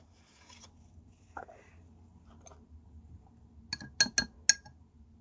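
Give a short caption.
Soft taps and rustles of painting supplies being handled on a desk.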